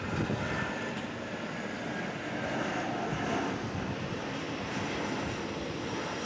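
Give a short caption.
Airbus A320-214's twin CFM56-5B turbofan engines at approach power as the airliner passes on final approach with its gear down: a steady jet noise that holds at an even loudness.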